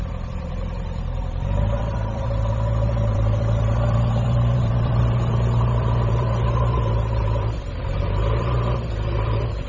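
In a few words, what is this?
engine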